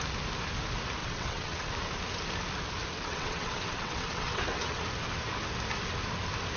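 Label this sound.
rain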